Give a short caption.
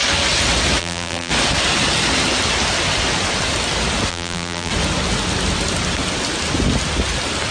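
Steady hiss of rain and running floodwater.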